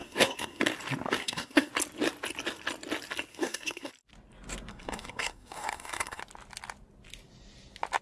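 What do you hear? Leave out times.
Close-miked crunching and chewing of crispy breaded fried chicken.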